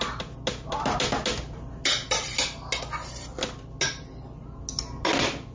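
Kitchen clatter: a string of irregular clicks and clinks of utensils and dishes being handled, the loudest a sharp knock about five seconds in.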